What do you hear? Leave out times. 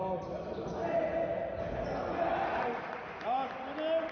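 Basketball game in a gymnasium: the ball bouncing on the court amid shouting from players and spectators.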